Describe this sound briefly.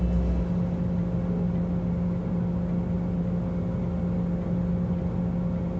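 Steady hum of an idling engine, heard from inside the vehicle's cab, with no change in pitch.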